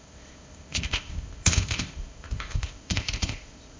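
Typing on a computer keyboard: groups of quick keystrokes begin about a second in and come in a few short runs.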